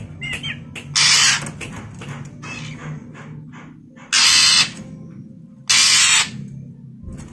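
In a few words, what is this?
magpie-robin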